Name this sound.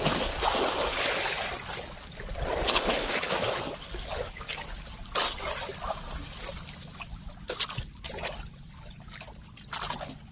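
water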